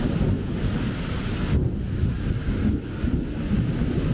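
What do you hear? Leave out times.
Heavy rain with wind buffeting the microphone: a loud, gusty low rumble that rises and falls unevenly over a steady hiss of rain.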